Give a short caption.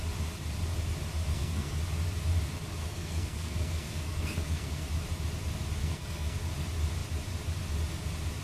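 A steady low rumble with a hum.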